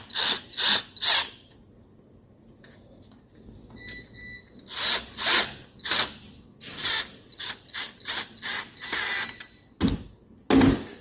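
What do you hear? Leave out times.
Cordless drill-driver running in a series of short bursts, driving screws into the plastic housing of a dishwasher's main control board.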